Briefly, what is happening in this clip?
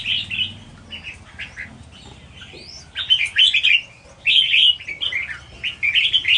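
Red-whiskered bulbul singing: a string of short, quick chirping phrases with brief pauses between them.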